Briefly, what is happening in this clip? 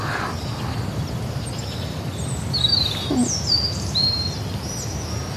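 Birds chirping.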